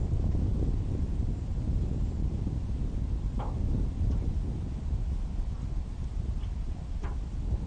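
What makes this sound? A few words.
wind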